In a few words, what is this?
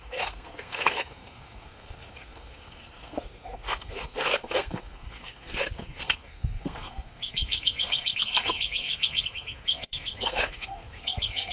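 coconut husking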